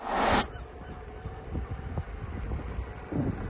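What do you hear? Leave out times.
Wind rushing over the microphone of a camera carried on an electric unicycle moving along an asphalt path, mixed with tyre noise.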